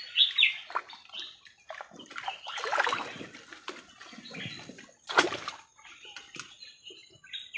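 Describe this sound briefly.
Water sloshing and splashing in a shallow rocky stream as hands feel around and under stones for crabs, with a few sharp knocks.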